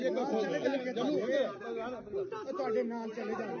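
Several men talking over one another in a crowd, their overlapping voices continuous and close to the microphone.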